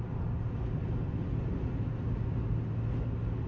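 Steady road and engine noise of a vehicle cruising at highway speed, heard from inside the cab, with a constant low hum.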